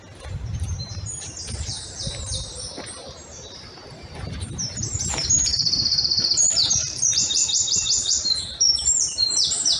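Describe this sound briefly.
A small songbird singing in woodland: high, rapid trilled phrases given in two long bouts with shorter snatches between them.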